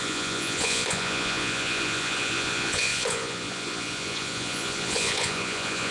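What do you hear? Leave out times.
Automatic bottle-filling machine running with a steady hum.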